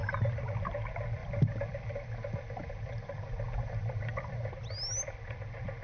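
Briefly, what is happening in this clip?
Underwater recording with a steady low hum and hiss.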